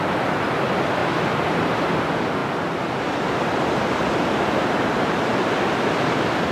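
Ocean surf breaking on a sandy beach: a steady rushing wash with no single wave standing out.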